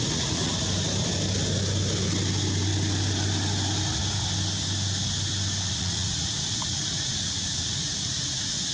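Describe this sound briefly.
Steady outdoor drone.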